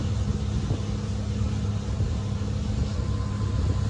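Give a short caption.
Long-tail boat engine running at a steady cruising speed, a loud constant drone, with wind buffeting the microphone and water rushing along the hull.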